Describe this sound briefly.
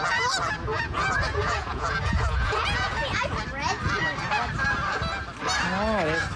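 A flock of geese honking as they take off and fly over, with many short calls overlapping without pause.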